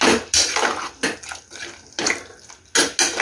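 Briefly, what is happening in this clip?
Metal ladle stirring a watery pigeon pea and vegetable curry in a metal pressure cooker.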